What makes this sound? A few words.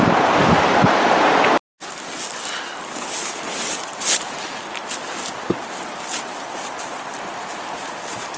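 leaves rustling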